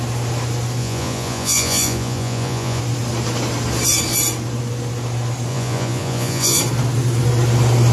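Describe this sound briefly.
Hobart meat band saw running with a steady hum.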